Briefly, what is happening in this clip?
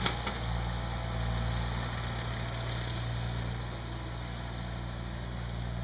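Ditch Witch SK650 mini skid steer's engine running steadily as it works, with a few sharp knocks and clanks scattered through as broken concrete slabs hit and scrape the steel bucket.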